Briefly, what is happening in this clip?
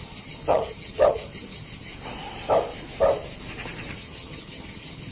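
Steady, high-pitched insect chirring with a fast pulse.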